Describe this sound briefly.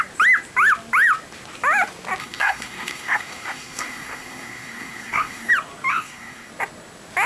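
Five-day-old Siberian husky puppy whining and squeaking in a run of short, high, arching cries.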